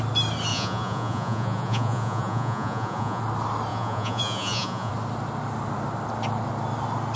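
An animal call, three times about four seconds apart, each a short run of high-pitched notes, over a steady low hum.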